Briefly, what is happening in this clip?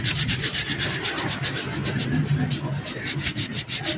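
Colored pencil rubbing back and forth on paper in quick, even strokes, laying a layer of colour over the streaky pencil marks.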